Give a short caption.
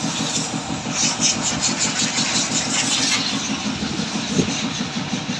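Large diesel coach engine idling with an even rhythmic pulse, growing fainter over the stretch.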